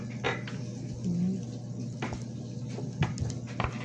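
Handling noise of a small plastic toy figure as a clear plastic piece is worked off it: a few scattered sharp clicks and taps, with a brief hummed voice sound about a second in, over a steady low hum.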